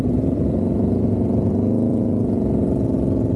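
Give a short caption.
Aprilia RSV4 1100 Factory V4 engine through a Racefit exhaust. It runs steadily at low speed with wind noise.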